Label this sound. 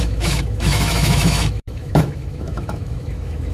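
cordless drill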